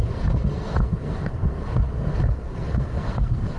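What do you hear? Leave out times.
A racehorse galloping on a dirt track, heard from a camera riding on the horse.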